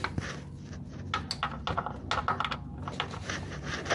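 13 mm ratchet wrench clicking in short, irregular runs as the oil-pan drain plug is tightened back in after draining the oil.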